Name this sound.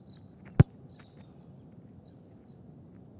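football kick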